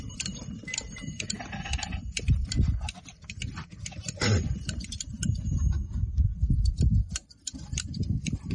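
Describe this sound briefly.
Goats being hand-sheared: a dense run of small snipping clicks from the shears, with wind rumbling low on the microphone.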